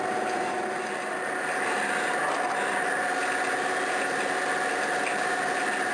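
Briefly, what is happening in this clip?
Haas TM-1 CNC tool room mill running.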